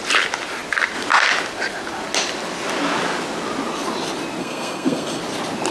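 A few short clicks and taps as a marker is handled and uncapped, the sharpest about a second in, then a whiteboard marker writing on the board, a faint soft rubbing from about halfway through.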